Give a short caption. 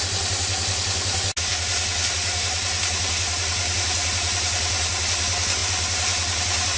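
Scale-model Foster steam traction engine running, a steady hiss of steam over a fast, even beat from the engine.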